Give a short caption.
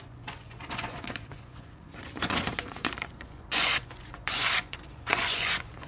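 Damascus-steel Santoku chef's knife slicing freehand through sheets of paper, a paper-slicing sharpness test.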